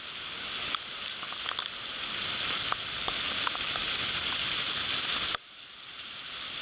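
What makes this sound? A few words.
rain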